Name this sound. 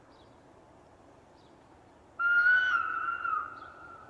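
train horn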